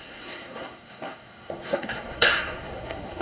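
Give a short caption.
Metal cookware handled on a table: a run of sharp knocks and clinks.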